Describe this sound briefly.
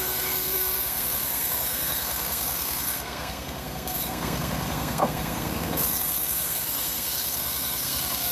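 Homemade band sawmill ripping a teak log lengthwise: the blade hisses through the wood in three long cuts, with short breaks between them where the sawmill's drive engine keeps running steadily.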